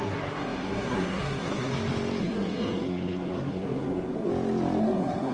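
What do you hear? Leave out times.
Airbus A320 airliner's twin jet engines running at taxi power: a steady turbine whine with a thin high tone over a rumble.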